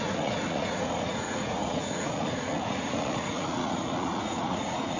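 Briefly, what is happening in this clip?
Handheld blow torch flame hissing steadily as it is swept over wet acrylic paint, used to bring up cells in the paint.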